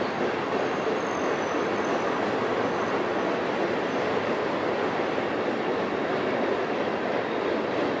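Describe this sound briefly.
Freight cars rolling past steadily, the continuous noise of steel wheels on rail.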